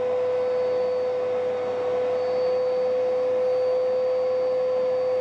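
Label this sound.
electric motor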